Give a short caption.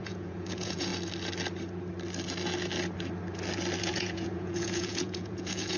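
White slime being cut with a thin blade, giving dense crackling and tearing sounds over a steady low hum.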